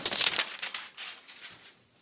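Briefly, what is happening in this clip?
Rustling, crackling handling noises.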